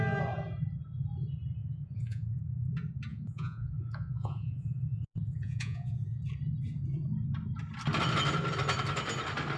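Brake-job workshop sounds: a struck metal part ringing and fading over the first second, then scattered clicks and knocks of tools on metal over a steady low hum. From about eight seconds in a louder, harsh continuous noise takes over.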